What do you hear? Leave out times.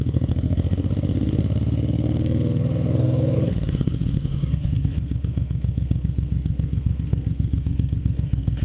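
Suzuki Boulevard M109R's big V-twin engine running at low speed.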